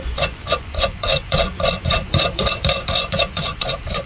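A steel lug nut spun by hand along a wheel stud's threads, giving a quick run of small metallic clicks and ticks, about five or six a second.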